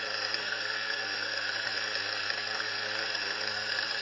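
Small nitro glow engine of an HPI RS4 3 Evo RC car idling steadily, running on 20% nitro fuel with its carburettor set back to the factory setting.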